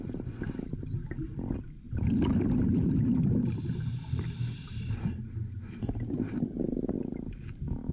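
Scuba regulator breathing, heard underwater: a hissing inhalation, then a loud gurgling rush of exhaled bubbles about two seconds in, then another hissing inhalation about four seconds in.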